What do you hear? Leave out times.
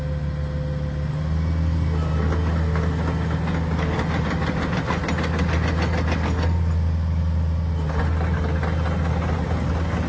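Hitachi ZX60C-6A mini excavator's Yanmar diesel engine running steadily.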